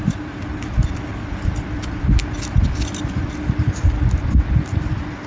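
Handling noise from fingers working a small plastic lure blade and metal ring: irregular soft knocks and light clicks, with the sharpest knock about three-quarters of the way through. A faint steady hum lies under it.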